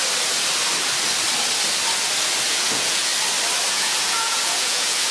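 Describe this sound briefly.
Steady rushing and splashing of water from pool fountain jets and spouting water features, an even hiss that holds at one level throughout.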